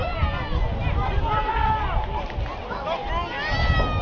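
Several voices shouting and calling out at once, overlapping, from players, coaches and people on the sideline, over a low wind rumble on the microphone.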